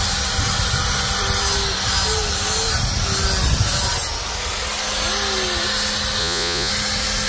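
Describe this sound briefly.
Angle grinder with an abrasive disc grinding steel.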